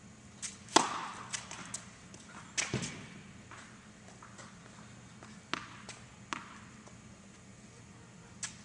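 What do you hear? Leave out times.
Tennis practice serves on an indoor hard court: a ball bounced on the court a few times.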